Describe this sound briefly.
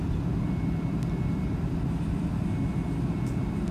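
A low steady hum, with a faint high tone sounding briefly a few times.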